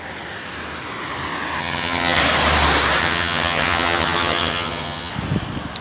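A car passing close by on a rain-soaked road, its tyres hissing through the water: the sound swells for a couple of seconds, is loudest around the middle, then fades as the car goes by.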